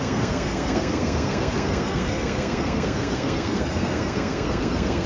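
Steady rushing noise of floodwater, with wind rumbling on the microphone.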